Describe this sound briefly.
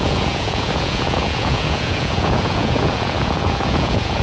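Wind buffeting the microphone: a loud, uneven rumble with a hiss over it.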